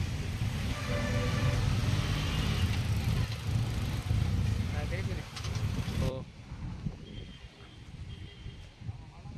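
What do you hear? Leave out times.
Road traffic on a rain-wet street: a steady engine drone with road noise, and vehicle horns tooting a few times.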